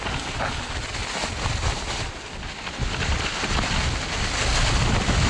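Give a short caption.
Wind rushing over the microphone of a mountain bike riding downhill over rough ground, with tyres and bike knocking over bumps.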